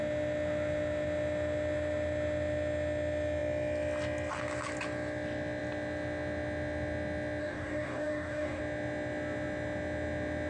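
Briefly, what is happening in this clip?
Steady electrical hum.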